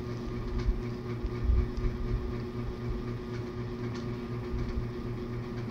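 Homemade fluffy slime being kneaded and pulled apart by hand, giving a few faint soft handling sounds over a steady low hum in the room.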